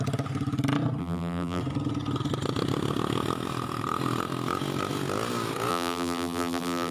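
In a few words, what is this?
motorcycle engine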